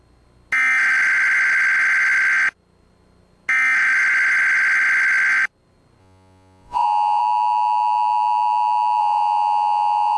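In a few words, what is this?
emergency alert tone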